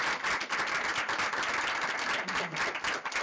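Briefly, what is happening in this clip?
Audience applause.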